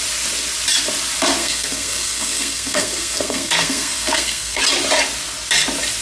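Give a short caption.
Sliced onions sizzling in hot Dalda in a large metal pot as they are sautéed and stirred with a metal spoon.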